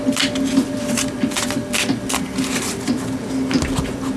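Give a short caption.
A pocket-sized Light Seer's Tarot deck being shuffled by hand.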